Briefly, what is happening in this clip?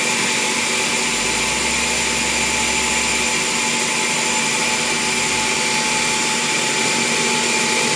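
Two-stroke chainsaw ripping a log lengthwise at full throttle.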